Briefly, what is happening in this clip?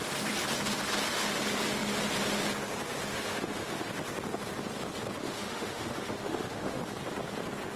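Tow boat's engine running steadily at speed under a loud rushing hiss of spray thrown up by a barefoot water skier's feet, with wind buffeting the microphone.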